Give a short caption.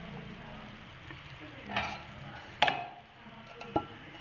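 Metal pot lid and cloth being handled to seal a pot of rice for dum.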